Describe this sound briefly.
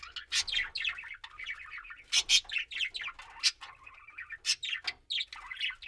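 Budgerigars chattering and warbling: a dense run of quick chirps and sharp squawks that goes on almost without pause.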